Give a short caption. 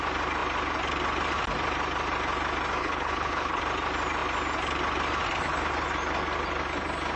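Small DC gear motor on a DIY mini tractor's grader blade lift whining at a steady pitch.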